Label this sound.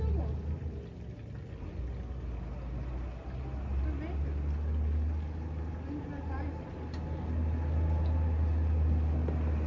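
truck engine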